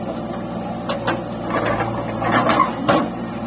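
A JCB 3DX backhoe loader's diesel engine running steadily while the backhoe arm works, with several sharp knocks about half a second in, around two and a half seconds in and near the end.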